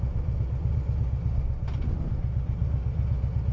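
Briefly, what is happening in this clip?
Harley-Davidson Road Glide's V-twin engine running steadily under way with a low rumble.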